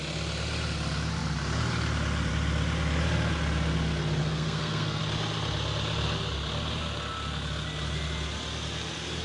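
Low, steady engine rumble of a motor vehicle running nearby, swelling to its loudest about halfway through and then easing off.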